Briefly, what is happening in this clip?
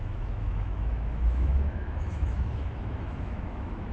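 Steady city road traffic: a continuous low rumble of passing cars, with a few louder vehicles swelling past now and then.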